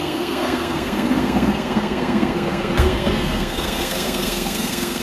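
Roomba i7 robot vacuum running on a hardwood floor, a steady motor hum with a brushy whir. Two short knocks, about two and a half seconds in and near the end.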